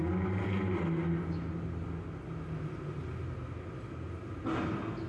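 Heavy diesel construction machinery running, its engine note swelling about half a second in and then easing back to a steady drone. About four and a half seconds in comes a sudden sharp clank that rings briefly.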